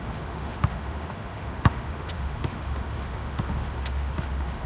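A basketball being dribbled and played on an outdoor hard court: scattered sharp bounces, the loudest about two seconds in, over a low steady rumble.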